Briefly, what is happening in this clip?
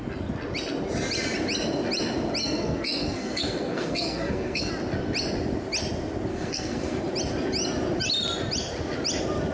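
Birds calling.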